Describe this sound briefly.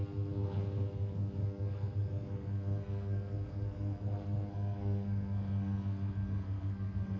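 Crop-dusting airplane's propeller engine passing by.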